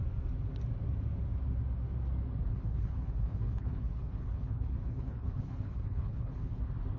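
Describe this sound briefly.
Road noise heard inside a moving car: a steady low rumble of engine and tyres.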